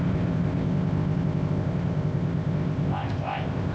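A steady low mechanical hum runs throughout. About three seconds in, a player gives a short call and there is a faint knock, likely a ball being kicked.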